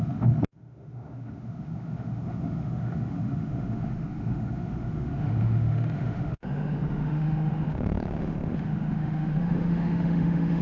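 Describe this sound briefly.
Car engine running at a steady, even pitch as the car rolls slowly along a dirt road.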